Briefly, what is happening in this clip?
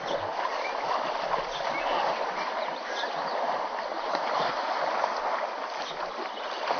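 Elephant calves wallowing and rolling in a shallow waterhole: continuous water sloshing and splashing, with scattered small splashes.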